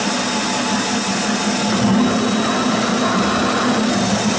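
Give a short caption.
Power drill with a hole saw cutting an access hole through a glider's composite fuselage skin, running steadily with a high whine.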